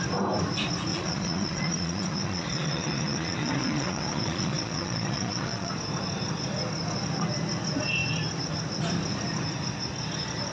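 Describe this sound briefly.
A cricket trilling steadily: one continuous, high, finely pulsing trill over an otherwise quiet background.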